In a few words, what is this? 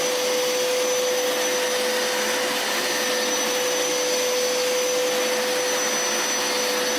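carpet cleaner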